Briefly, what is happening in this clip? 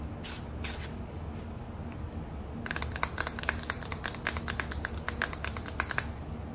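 Metal screw lid being put on and twisted closed on a cream jar.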